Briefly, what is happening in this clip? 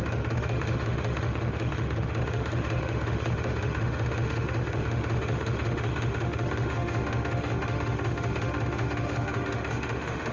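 Tractor diesel engine idling steadily, heard from inside a closed, sound-damped AC cabin.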